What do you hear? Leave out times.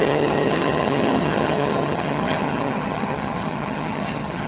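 Intermodal freight train's wagons, loaded with road trailers and containers, rolling past: a steady rumble of wheels on rails with scattered brief high squeals from the running gear.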